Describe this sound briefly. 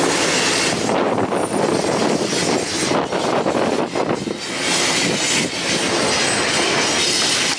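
Double-stack intermodal container train rolling past: continuous steel-wheel noise on the rails with repeated knocks.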